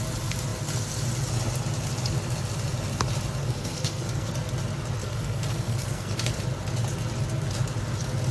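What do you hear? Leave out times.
Whole fish sizzling and crackling on a wire grill rack over a gas stove burner, with scattered small pops over a steady low hum.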